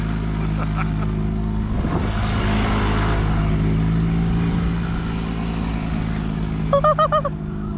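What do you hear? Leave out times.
Gas golf cart engine running under throttle as the cart spins and slides through snow.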